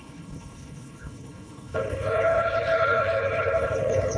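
A narrow-gauge steam locomotive's chime whistle starts suddenly about one and a half seconds in and blows one long, steady blast of several notes at once over a low rumble. High chirps come in near the end.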